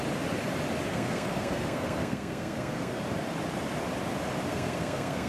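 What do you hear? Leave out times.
Ocean surf at a beach break: waves breaking and washing ashore in a steady rush of noise, shifting abruptly a few times.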